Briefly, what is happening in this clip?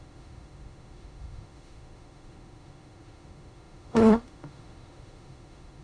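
Honeybees humming over an opened hive.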